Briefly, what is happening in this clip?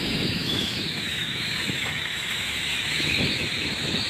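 A vehicle rolling slowly at low speed: a steady hiss over an uneven low rumble of engine and tyres.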